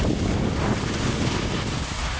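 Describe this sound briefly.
Wind buffeting a camera's microphone as a skier goes downhill at speed, a loud steady rumble.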